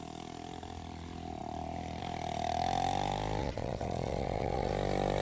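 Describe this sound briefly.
Motorcycle engine of a shopping-cart go-kart being driven around, its revs rising and falling again and again, with several stretches held at higher revs.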